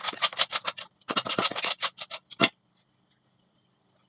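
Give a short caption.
Hand scraping and rubbing at the dirt and pipework in quick strokes, in two bursts.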